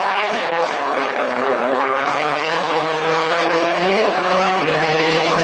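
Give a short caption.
Citroën C4 WRC rally car's turbocharged four-cylinder engine driven hard, its revs climbing and dropping again and again with quick gear changes as it approaches.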